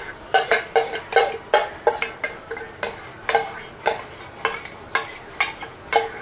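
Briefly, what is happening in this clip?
A metal spoon clinking and scraping against the bowl and the rim of an aluminium pressure cooker as marinated mutton is scraped into the pot.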